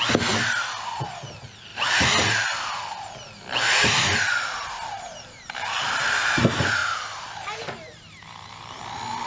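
Power drill boring drain holes through the bottom of a plastic 55-gallon drum half, in about five bursts of a second or two each, the motor's whine sinking in pitch during each burst.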